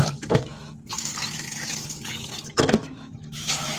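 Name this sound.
water tap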